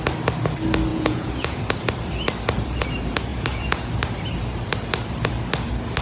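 Fingertips tapping and patting on the camera lens: a run of short, sharp clicks at an uneven pace of roughly three a second, as if eyeshadow were being patted onto an eyelid.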